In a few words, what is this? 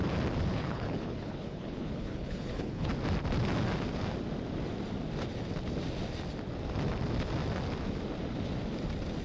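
wind noise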